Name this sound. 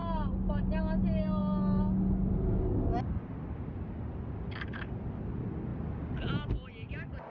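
car interior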